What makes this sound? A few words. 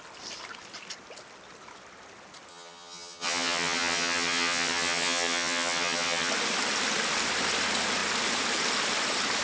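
flowing water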